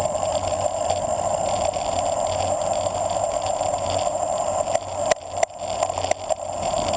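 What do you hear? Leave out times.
Bicycle rolling fast downhill on a gravel road: a steady, loud rush of tyre and wind noise with a constant rattle, dipping briefly a few times.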